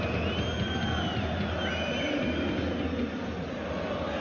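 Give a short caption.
Stadium crowd of football supporters chanting and singing together, a steady, unbroken noise of many voices.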